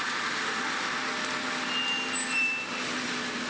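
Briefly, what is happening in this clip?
Large diesel farm machinery running steadily during corn harvest.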